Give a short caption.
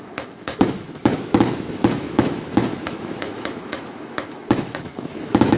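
A 49-shot gold palm firework cake firing.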